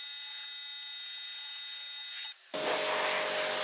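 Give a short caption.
Pressure washer running steadily, a hum of several steady tones.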